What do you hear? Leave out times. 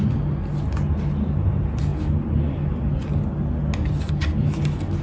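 Godox V860II-S speedlight being handled.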